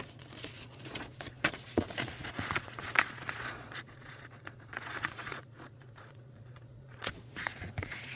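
A square sheet of origami paper rustling and crinkling as it is folded in half diagonally and the crease is pressed down by hand. The rustles come in short, irregular strokes, with a quieter stretch about two-thirds of the way through.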